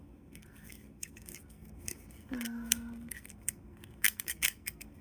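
Plastic fidget pad being clicked: a scatter of sharp single clicks from its buttons and switches, with a quick run of clicks near the end.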